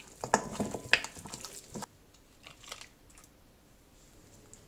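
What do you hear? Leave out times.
Hands working flour into raw pork rib pieces in a glass bowl.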